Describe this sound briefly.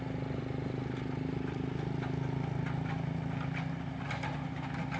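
Komatsu PC35 mini excavator's diesel engine running steadily while the excavator digs.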